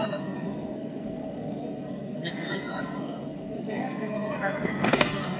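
Steady drone of a car moving at motorway speed, heard from inside the cabin, with voices talking over it. A short sharp knock comes about five seconds in.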